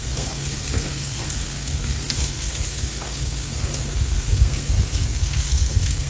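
Salmon fillets sizzling in melted butter on an indoor electric grill: a steady frying hiss.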